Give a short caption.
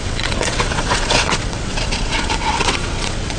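Scissors cutting through printed tissue paper backed by copy paper: a string of short, irregular snips.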